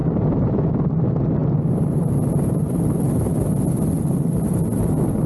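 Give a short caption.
Airbus H125 helicopter in flight, heard from on board: the rotor and single turboshaft engine make a loud, steady drone.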